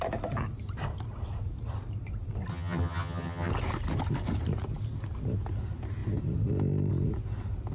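French bulldog wading in a shallow inflatable paddling pool and clambering over its soft rim with a toy in its mouth: water splashing and sloshing with knocks against the vinyl. A short, low vocal sound near the end.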